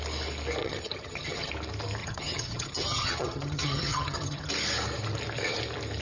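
Wet spice masala sizzling and bubbling in oil in a metal kadhai as a metal spatula stirs and scrapes it, with two sharp taps of the spatula on the pan, about three seconds in and again near five seconds.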